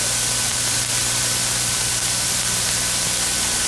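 Steady hiss with a low hum: the background noise of an old film soundtrack, with no other sound.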